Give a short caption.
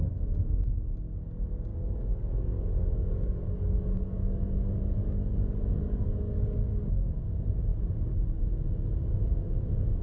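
Cabin sound of the Mercedes-Benz CLA 250's turbocharged 2.0-litre four-cylinder under full-throttle acceleration, the engine note rising and dropping back at each upshift. At high speed, up against its 210 km/h winter-tyre limiter, road and wind noise take over the engine.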